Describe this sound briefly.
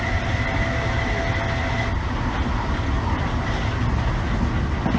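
Running sound inside an MTR East Rail Line MLR electric train car: steady rumble of the wheels and bogies on the track under a strong traction-motor whine at two steady pitches.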